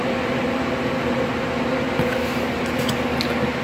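Steady low mechanical hum in a small room, a running household appliance such as a fan or air conditioner, with a few faint ticks in the second half.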